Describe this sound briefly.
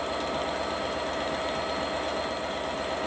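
Diesel train engine running steadily with a rapid, even throb.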